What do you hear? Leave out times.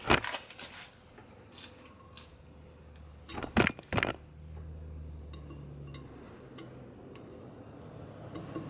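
Handling noise from an aftermarket car horn and its wiring: scattered sharp clicks and light metallic clinks as the horn.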